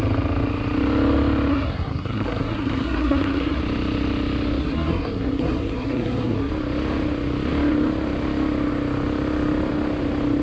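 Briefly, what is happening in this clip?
A vehicle engine running at a steady speed while driving off-road, with a few brief knocks and rattles.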